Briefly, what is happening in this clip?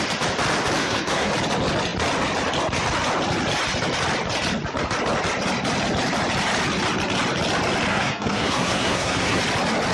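A long string of firecrackers laid along the road bursting in rapid, unbroken succession: a dense, loud crackle of small bangs.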